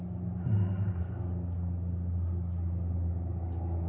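A steady low hum or rumble from a machine, with a short faint sound about a second in.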